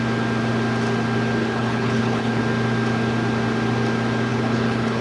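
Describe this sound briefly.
Steady background hum and hiss with a few fixed tones and no separate sounds; the turning of the microscope's focus knob is not heard.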